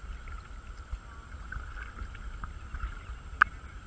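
Kayak paddling on calm water: soft paddle and water noise over a steady low wind rumble on the microphone, with one sharp click about three and a half seconds in.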